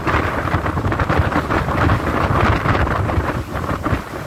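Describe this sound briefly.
Wind buffeting the phone's microphone at the open window of a moving car: an uneven rumbling rush that swells and dips, with the car's road noise beneath.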